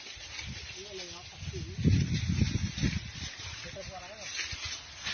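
Dry sugarcane leaves and stalks rustling and crackling as cane clumps are pulled together and bundled. A louder low rumble of bumps comes between about one and a half and three seconds in, and faint voices talk in the background.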